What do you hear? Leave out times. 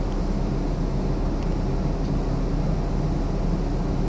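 Steady low hum of a ship's machinery, without pauses.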